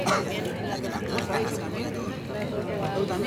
Near a big lake, a group of Spanish tourists is drinking and screws around the water.
Gl. Kongevej, København, Denmark, 17 April 2019, 19:00